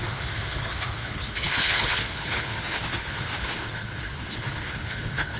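Grated potato patties sizzling in hot oil in a frying pan, a steady hiss with a louder burst of sizzling about one and a half seconds in.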